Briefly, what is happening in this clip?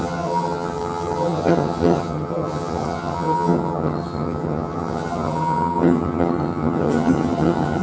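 Interior of a JR East E233-series electric train running toward its terminal at Takao, with a steady low hum, sharp clicks as the wheels pass over rail joints, and repeated short high squeals from the wheels.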